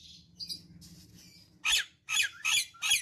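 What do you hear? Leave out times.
Common myna singing in long bursts of harsh squawks, chattering and rapid strings of sharp clicking notes, with brief pauses between phrases.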